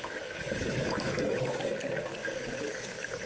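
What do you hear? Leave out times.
Scuba diver breathing through a regulator underwater.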